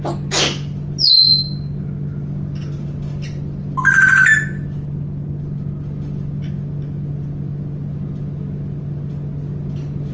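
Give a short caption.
African grey parrot calling.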